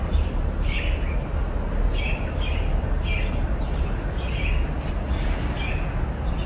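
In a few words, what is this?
bird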